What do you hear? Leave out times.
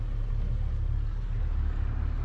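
Steady low engine rumble of a vehicle under way.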